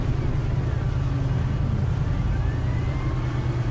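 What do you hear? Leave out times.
Heavy diesel engine of earthmoving machinery running steadily with a deep rumble.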